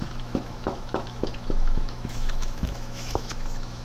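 Tarot cards being shuffled and handled by hand: a run of short card taps and slaps, about six in the first two seconds and a few more later, over a steady low hum.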